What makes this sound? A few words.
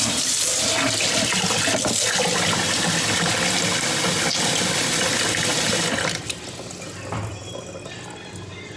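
water tap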